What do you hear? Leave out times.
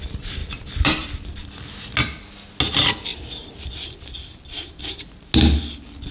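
A spinning wire brush wheel grinds against the rusty ribbed metal body of an antique Peugeot Frères coffee grinder, stripping the rust.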